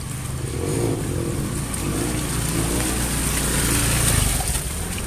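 Motor scooter passing close by through shallow floodwater, its engine growing louder, loudest about four seconds in, then fading.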